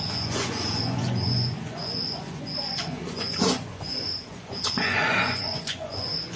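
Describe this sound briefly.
Eating sounds from people eating rice and curry by hand: chewing and lip smacking, with sharp clicks of fingers and food against steel plates.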